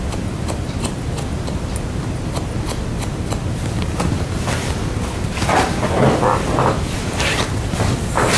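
Hair-cutting shears snipping the ends of long hair to blend the layers: a string of faint, crisp ticks. About five and a half seconds in and again near the end come louder rustles of the hair being combed out and handled.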